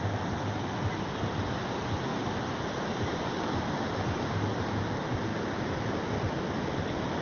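Ocean surf breaking on a sandy beach: a steady, unbroken wash of noise.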